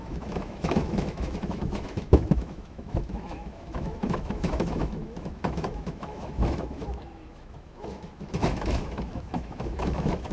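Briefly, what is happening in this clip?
Sheep moving through a metal handling race, with irregular knocks and clatter over a low steady hum.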